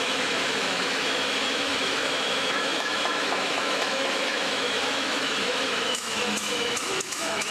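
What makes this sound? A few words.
pipe threader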